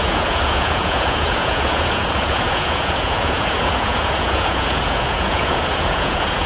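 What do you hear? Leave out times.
Steady outdoor background hiss with a continuous high chirring of insects.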